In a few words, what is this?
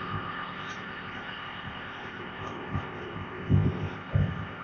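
wind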